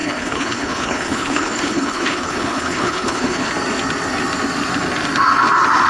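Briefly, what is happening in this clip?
Steam locomotive sound for a model of the Ivatt tank 41250 running on track.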